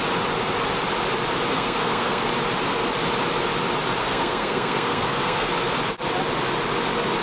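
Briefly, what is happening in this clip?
Steady rushing of water and wind aboard a moving boat.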